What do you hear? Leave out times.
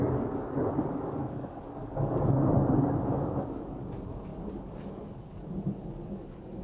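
Thunder during steady rain.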